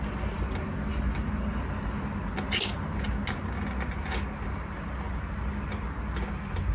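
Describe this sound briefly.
Small bell on a cat's collar tinkling briefly a few times, spread out, as the resting cat shifts its head, over a steady low background rumble.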